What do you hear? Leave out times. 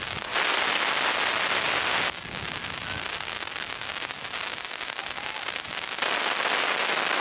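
Wind buffeting an outdoor camera microphone: a loud rushing hiss that cuts abruptly between stronger and weaker gusts.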